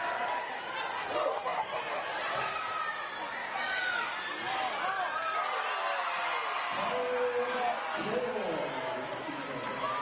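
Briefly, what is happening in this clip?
A basketball being dribbled and bouncing on a hardwood gym floor during play, over the steady chatter and calls of a crowd of spectators echoing in a large gym.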